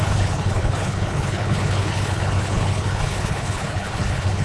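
Rice combine harvester's diesel engine running steadily in the field, a low drone, with wind noise on the microphone.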